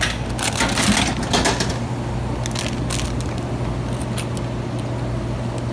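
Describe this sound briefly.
Steady low electrical hum of vending machines running.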